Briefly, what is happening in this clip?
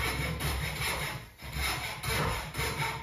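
Hacksaw cutting through a piece of softwood timber in steady back-and-forth strokes, notching it to fit around a picture rail.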